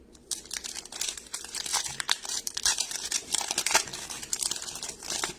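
A foil baseball card pack being torn open and crinkled by hand, a dense crackle of sharp rustles, loudest around four seconds in, dying down just before the end.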